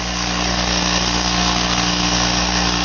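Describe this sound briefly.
Portable electric tyre inflator (air compressor) running steadily as it pumps the tyre up toward its normal 35 psi, a loud, even motor hum.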